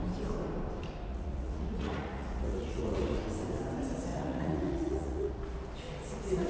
Brussels, Chaussée dAlsemberg, laboratory waiting room
Some inner field recordings as its still freezing outside :)
there is a nice reverb in this laboratory waiting room.
PCM-M10, internal microphones.